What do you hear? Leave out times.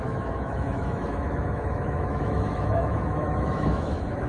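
Toyota Prado's front wheel and tyre spun at speed on the car by an on-car wheel balancer, giving a steady mechanical rumble and whir.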